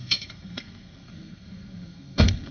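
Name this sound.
car door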